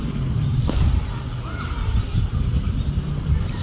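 Outdoor ambience with no single main sound: a low, uneven rumble throughout, a few faint bird chirps, and one sharp click about a second in.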